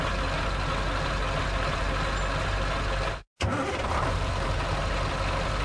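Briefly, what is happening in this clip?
Truck engine idling steadily.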